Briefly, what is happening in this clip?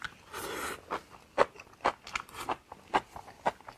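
Close-miked chewing.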